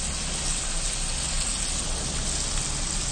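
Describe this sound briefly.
Cornstarch-coated salmon head pieces deep-frying in hot oil in a pan.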